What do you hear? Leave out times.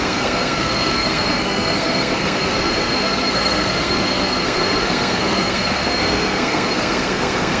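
Steady, loud machine-room drone of an air-conditioning chiller plant, with a steady high whine over it.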